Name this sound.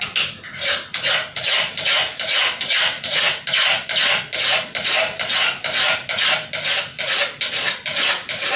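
knife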